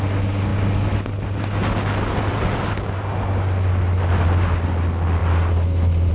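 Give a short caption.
Yamaha Fazer motorcycle riding on wet roads.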